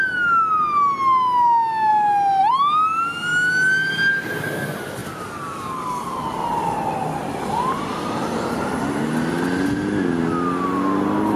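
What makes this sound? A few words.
fire engine siren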